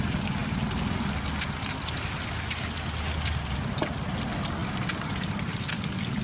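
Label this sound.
engine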